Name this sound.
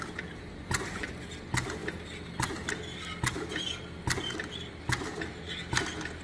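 taping machine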